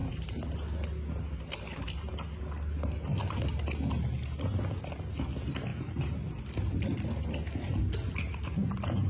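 A bully-type dog chewing and licking raw meat held out by hand: wet smacking and chewing with many small clicks throughout.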